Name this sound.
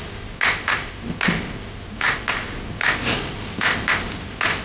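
knocks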